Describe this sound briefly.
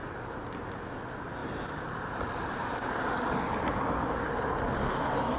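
Street traffic.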